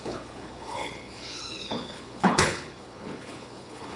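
A fork knocking against a china plate a little past halfway through, the loudest sound. Shortly before it comes a brief high-pitched squeak that rises and falls.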